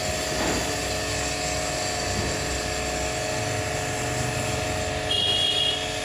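Electric pressure-washer pump running steadily with a constant hum while a foam gun sprays shampoo foam onto a car's bodywork. A short high chirp sounds about five seconds in.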